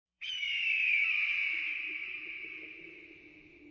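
A single long, high bird call that starts suddenly, glides slowly down in pitch and fades out over about three seconds.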